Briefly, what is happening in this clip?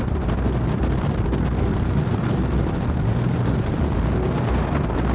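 BMW R 1250 GS boxer-twin motorcycle running on the road, a steady low engine drone with wind rushing over the microphone.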